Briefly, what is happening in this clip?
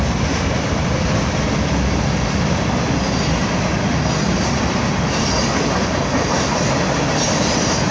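A freight train of tank cars rolling past with a steady rumble of steel wheels on the rails.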